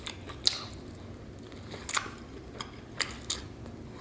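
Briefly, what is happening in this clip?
A person eating sauced fried chicken wings close to the microphone: biting and chewing, with short sharp crunches at irregular intervals, some coming in quick clusters.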